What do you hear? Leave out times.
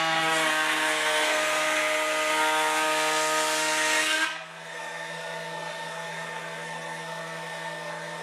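A woodworking power tool cutting wood, with a steady motor whine under a loud cutting hiss.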